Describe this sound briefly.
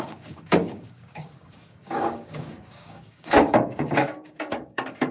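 Irregular knocks, scrapes and metal creaks as someone moves about and climbs up onto an old combine.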